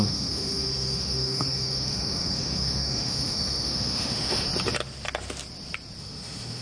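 Insects in a steady, high-pitched chorus over a low rumble. The rumble drops away about four and a half seconds in, with a few clicks and rustles as it does.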